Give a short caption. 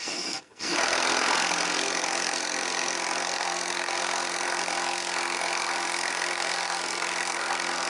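Power drill with a socket driving a lag screw into wood.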